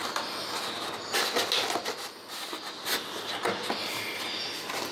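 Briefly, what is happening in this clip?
Hand-cranked red plastic food grater crunching nuts into crumbs, with irregular clattering and rattling of the plastic parts and crank.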